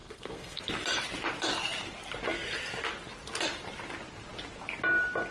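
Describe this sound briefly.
Metal fork clinking and scraping against plates and a glass bowl during a meal, about five sharp clinks spread out.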